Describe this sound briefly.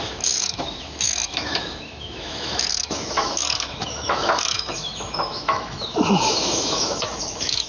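Hand ratchet wrench with a socket clicking in quick, uneven strokes as it works a bolt on a spring-tine bar. It is hard going: the bolt is stiff and was not sprayed with penetrating oil beforehand.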